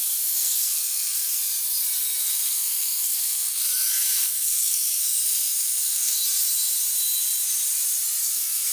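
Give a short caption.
Angle grinder with an abrasive cutoff disc cutting steel plate.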